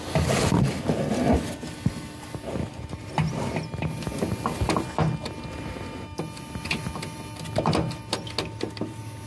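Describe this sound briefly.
Handling noise of a VGT turbo actuator being worked by hand onto the turbocharger: irregular clicks, knocks and rubbing scrapes as its housing and gear are wiggled into place, over a faint steady hum.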